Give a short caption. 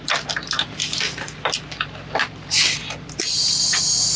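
Short clicks and rattles of an air inflator being fitted to the fill valve of a PVC air cannon.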